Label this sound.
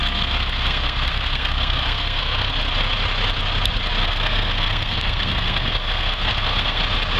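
bus engine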